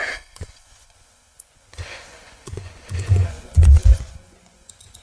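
Typing on a computer keyboard and clicking a mouse: scattered taps with low thumps, bunched together about two and a half to three and a half seconds in.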